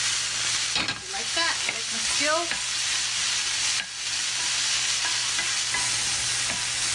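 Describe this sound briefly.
Diced Canadian bacon sizzling in olive oil in a nonstick frying pan, with a steady frying hiss.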